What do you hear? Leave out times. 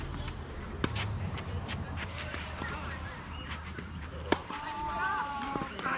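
Tennis ball being struck by racquets during a rally: a few sharp pops at uneven gaps.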